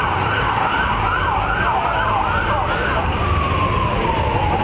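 Emergency-vehicle siren: a falling wail switches to a fast yelp sweeping up and down about three times a second, then goes back to a long, slowly falling wail. A low rumble of car engines runs underneath.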